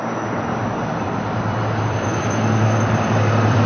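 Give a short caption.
A British Airways Boeing 747's four jet engines on final approach with the landing gear down.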